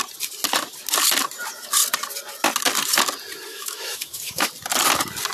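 Plastic jars packed with sawdust mushroom substrate being handled and turned upside down in a plastic crate: irregular plastic clicks, knocks and rustling.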